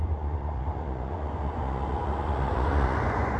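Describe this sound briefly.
Road traffic: a car passing close by.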